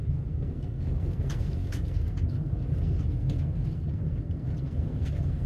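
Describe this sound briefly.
Steady low rumble of a vehicle in motion, with faint scattered clicks and rattles.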